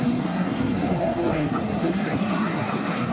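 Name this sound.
race car engine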